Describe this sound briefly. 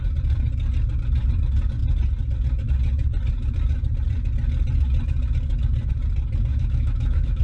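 Motorboat engine running steadily under way, a deep, even rumble, with the wake churning and splashing behind the stern. The engine is running smoothly.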